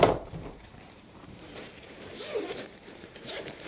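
A bed tent's carry bag handled with a sharp, loud bump just after the start, then its zipper being pulled open in scratchy strokes.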